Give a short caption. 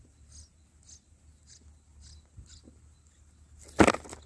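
Red-whiskered bulbul nestlings begging.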